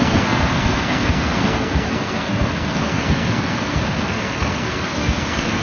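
Sea surf surging and breaking over rocks and washing through rock pools: a steady rushing of water.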